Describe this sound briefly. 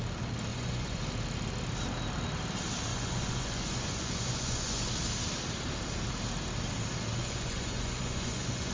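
Mobile crane's engine running steadily.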